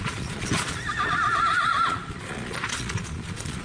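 A horse whinnies once, a wavering, trembling neigh lasting about a second, over hoofbeats of a saddled horse loping on the dirt of a round pen. A single sharp crack comes about two and a half seconds in.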